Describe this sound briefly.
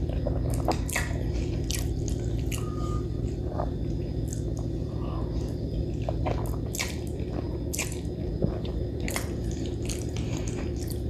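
Someone chewing spaghetti marinara, with many scattered sharp wet clicks and smacks from eating over a steady low hum.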